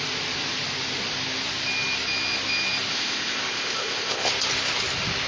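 Steady fan whir from a laser cutting machine, with three short high beeps a little over one and a half seconds in and a couple of sharp clicks near the end.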